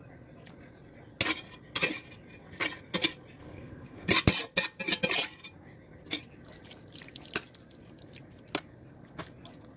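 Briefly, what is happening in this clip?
A spoon clinking and scraping against the pan while meat sauce is spooned and spread over lasagna noodles.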